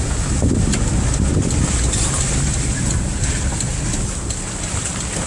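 Steady engine and road rumble inside the cab of a moving four-wheel-drive, with wind noise and a couple of light clicks or rattles, one about half a second in.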